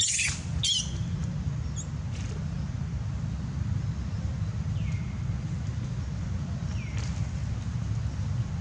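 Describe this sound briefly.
Outdoor ambience: a steady low rumble.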